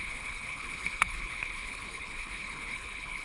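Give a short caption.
Steady rush of whitewater rapids.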